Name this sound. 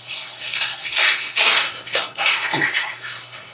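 card packs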